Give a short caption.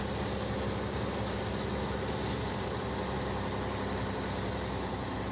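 Scania 113M 320 truck's 11-litre six-cylinder diesel running steadily under heavy load, heard from inside the cab.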